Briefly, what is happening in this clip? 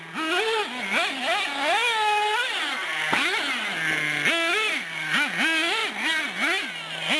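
Traxxas Revo nitro RC monster truck's O.S. glow engine revving up and down over and over as the truck is driven.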